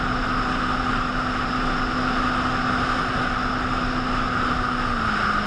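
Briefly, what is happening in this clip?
Jet ski engine running steadily at cruising speed, heard from on board over a constant rush of wind and water.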